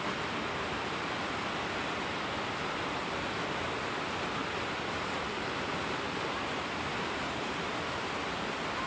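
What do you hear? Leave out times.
Steady, loud rush of a big whitewater rapid: river water pouring through rocks and breaking waves, an even noise that does not change.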